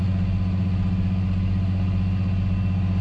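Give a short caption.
Tractor engine running steadily while pulling a seeding rig, heard from inside the cab as a constant low drone with two strong deep hums.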